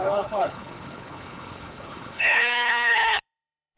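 A sheep bleats once, loud and drawn out for about a second, from a little past the middle, and cuts off abruptly into dead silence. A short pitched call sounds near the start. A steady low car-engine hum runs underneath.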